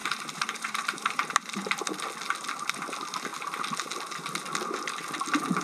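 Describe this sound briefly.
Steady underwater crackling and clicking of small rocks rolling across the sea floor as the current and tide move them: a dense, continuous patter of tiny ticks.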